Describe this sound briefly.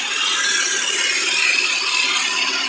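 Husqvarna Vitpilen 250's single-cylinder engine idling steadily after a cold start, the bike having stood for three days.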